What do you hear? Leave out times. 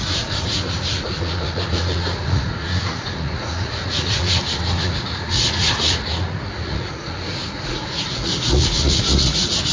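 A cloth being rubbed back and forth over a chalkboard, wiping off chalk writing.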